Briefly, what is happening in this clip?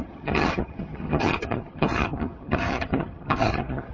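Socket ratchet wrench clicking in short, rapid back-and-forth strokes as a bolt is tightened.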